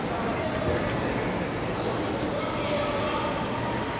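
Steady rumbling hall noise with voices calling out faintly over it.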